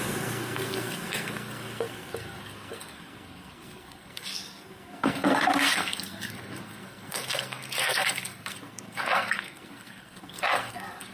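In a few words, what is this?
water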